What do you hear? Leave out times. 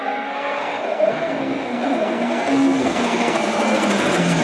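Two World Rally Cars' 1.6-litre turbocharged four-cylinder engines at full stage pace, each approaching and passing with revs rising and falling through gear changes.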